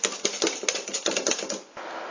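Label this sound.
whisk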